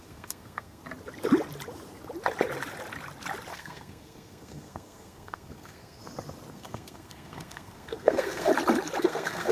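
Hooked common carp splashing and thrashing at the water's surface, in two bouts: one about one and a half seconds in and a longer one about seven and a half seconds in.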